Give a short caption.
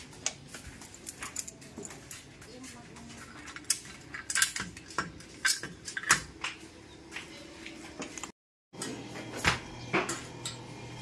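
Steel air-conditioner wall bracket and its bolts clinking and tapping as the bracket is assembled and tightened by hand, in a scatter of sharp metal clicks.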